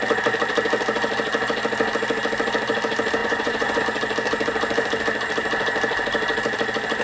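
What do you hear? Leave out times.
Stuart S50 model steam engine running fast and evenly on live steam, a rapid steady mechanical beat, driving a small dynamo by belt, with the hiss of the boiler's safety valve blowing off at its set pressure of 50 psi.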